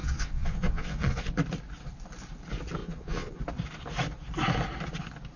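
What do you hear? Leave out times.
Hand-handling sounds of a dash cam power cable being pushed into the edge of a car's headliner: scattered clicks and knocks of plastic trim and cable.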